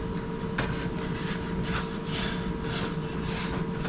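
Spatula scraping around the inside of a bread machine's baking pan, loosening a freshly baked loaf: a series of short scraping strokes, with a faint steady hum underneath.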